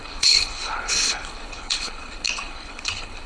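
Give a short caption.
A scattering of short, sharp clicks and small knocks, about a dozen at uneven intervals.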